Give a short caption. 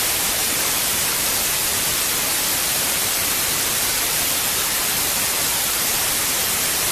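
Steady white noise: an even, unchanging hiss, brightest in the high treble.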